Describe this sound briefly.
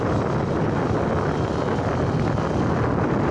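Yamaha WR125R's single-cylinder four-stroke engine running steadily while the bike is ridden at low speed, with wind buffeting the microphone.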